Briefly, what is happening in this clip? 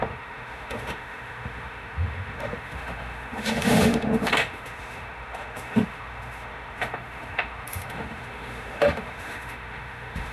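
Handling noise as a power supply and controller board are set and shifted inside a plastic electrical enclosure.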